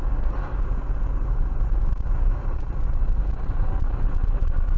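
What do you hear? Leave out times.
Steady low rumble of a car's engine and tyres on the road, heard inside the cabin while driving.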